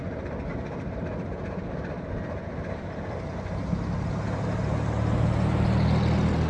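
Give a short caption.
Baldwin diesel switcher locomotive running as it moves along the track.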